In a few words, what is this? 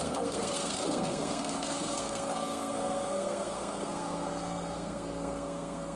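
excavator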